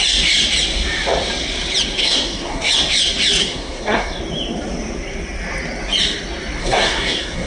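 Small birds chirping in short runs, with a few scrapes of a steel spoon against an iron kadhai as rice is lifted out.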